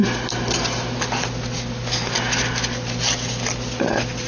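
Rustling and light clicks of craft flower petals being handled and shifted by hand on a tabletop, with a few stronger handling knocks near the start and about four seconds in.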